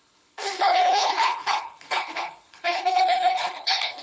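A toddler laughing hard in a quick run of high-pitched bursts, starting about half a second in.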